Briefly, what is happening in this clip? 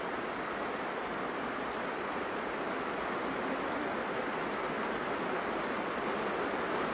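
Rain falling steadily: an even hiss with no breaks.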